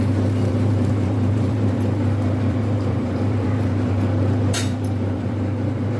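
A steady low motor hum, with one short clink about four and a half seconds in; the sound cuts off abruptly near the end.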